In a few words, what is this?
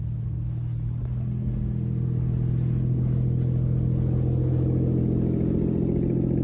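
car engine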